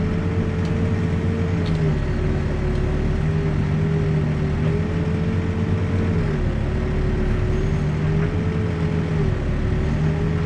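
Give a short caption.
Backhoe's diesel engine running steadily, heard from the operator's cab.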